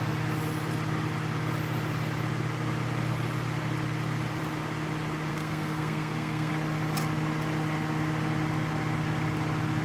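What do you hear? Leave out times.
Steady electric hum of a small fan motor, a few low tones with a light hiss over them, with a couple of faint clicks from handling small parts.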